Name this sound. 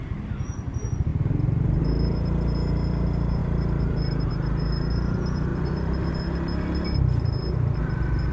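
motorcycle engine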